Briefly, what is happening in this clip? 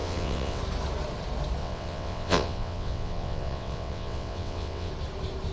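Dump truck's diesel engine running steadily as the emptied tipper bed comes down and the truck pulls away.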